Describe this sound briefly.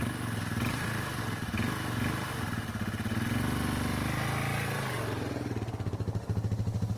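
Yamaha Serow 225WE trail bike's air-cooled single-cylinder four-stroke engine running under a rider, its pitch rising and falling with the throttle.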